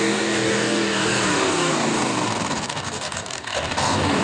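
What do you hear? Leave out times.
V-8 engine of an antique Ford pulling tractor running hard at high revs under the sled's load. Its pitch sags slowly.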